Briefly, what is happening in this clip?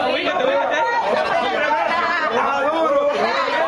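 Crowd chatter: many people talking at once, their voices overlapping.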